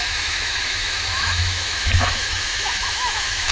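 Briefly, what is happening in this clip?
Steady rushing of a waterfall pouring into its pool, picked up at the water's surface.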